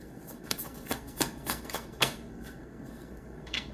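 A deck of tarot cards being shuffled by hand: a string of quick, irregular card flicks and snaps, the sharpest a little after two seconds, then a quieter stretch with one last flick near the end.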